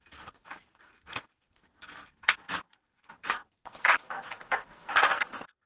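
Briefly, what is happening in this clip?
Metal drywall profiles being handled and fitted.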